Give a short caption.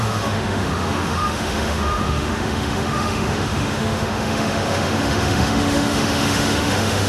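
Heavy construction machine's engine running steadily under work.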